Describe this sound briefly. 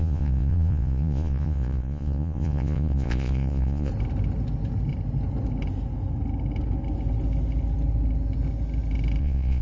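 Car driving slowly.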